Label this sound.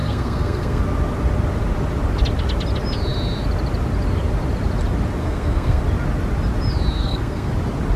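sparrow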